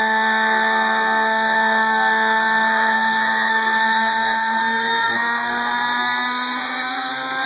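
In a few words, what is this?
model helicopter engine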